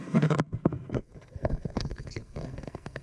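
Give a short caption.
Water sloshing and splashing at a boat's side as a largemouth bass is held at the surface and released, with many knocks and a low rumble from handling.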